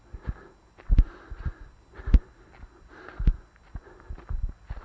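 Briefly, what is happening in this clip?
Footsteps walking slowly over frosty grass.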